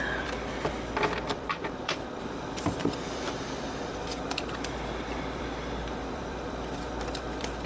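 Tarot cards being shuffled and laid down on a table: a few sharp flicks and taps of card on card and card on table over a steady background hiss.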